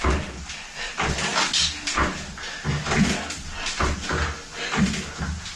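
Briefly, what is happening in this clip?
Swim pull cords anchored over a door being pulled in quick, alternating freestyle strokes.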